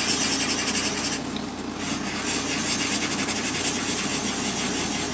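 Felt-tip marker scratching on paper as a small eye shape is coloured in: two spells of scribbling with a short pause about one and a half seconds in.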